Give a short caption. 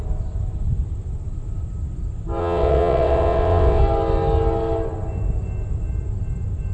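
A Norfolk Southern AC44C6M freight locomotive's multi-note air horn sounding in the distance as the train approaches.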